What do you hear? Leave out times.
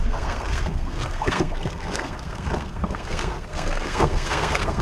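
Wind buffeting the kayak's bow-mounted microphone with a heavy rumble, over choppy open water splashing against the kayak's hull.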